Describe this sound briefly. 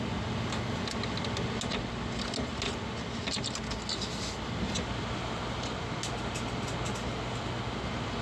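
Cooling fans and liquid-cooler pump of an open gaming PC (Cooler Master case fans, Corsair all-in-one cooler, GTX 970 graphics card) running with a steady whir and a low hum.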